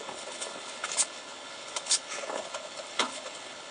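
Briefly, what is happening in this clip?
Irregular light clicks and taps from handling the oak chair's wooden parts, a glue brush and a metal glue pot while hot hide glue is brushed into the joints.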